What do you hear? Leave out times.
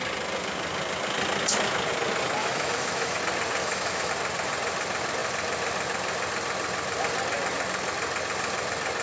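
Engine idling steadily.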